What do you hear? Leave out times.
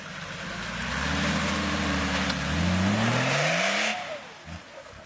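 Short-wheelbase Mercedes G-Class 4x4 pulling through mud: a steady engine note builds.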